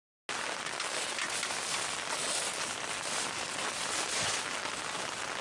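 Heavy rain falling on a tent's fabric, heard from inside: a dense, steady patter of drops that starts suddenly about half a second in.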